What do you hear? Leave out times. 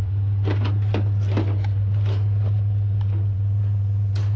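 Truck driving, heard from inside the cab: a steady low engine and road drone.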